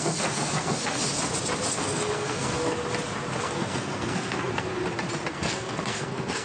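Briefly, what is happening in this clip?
Steam train passing close by.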